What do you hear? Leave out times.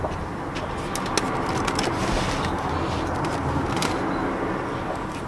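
Eggs being gathered by hand from the straw of a wooden nest box: a steady rustling with a few sharp clicks of eggs and wood, and hens' low calls.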